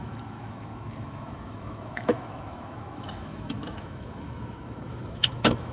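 Sharp clicks and light knocks of hard plastic being handled: one click about two seconds in, a few faint ones, and two louder clicks close together near the end, over a steady low hum.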